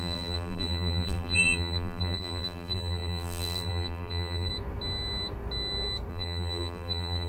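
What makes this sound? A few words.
car chime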